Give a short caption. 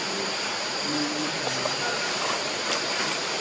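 Steady chorus of insects, with a held high-pitched drone, and a faint outdoor background. A few brief faint chirps come through.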